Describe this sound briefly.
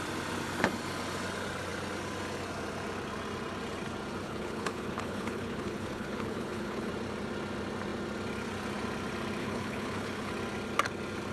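Renault Laguna II engine idling steadily, with a few sharp clicks.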